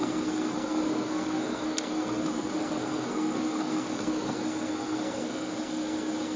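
Steady hum with an even hiss from a TIG welding set running during a weld, keeping on unchanged after the arc goes out; one faint tick about two seconds in.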